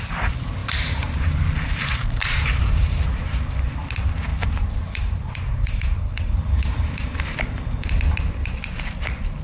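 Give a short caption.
Daiwa Tatula SV baitcasting reel clicking as it is handled and its controls are worked.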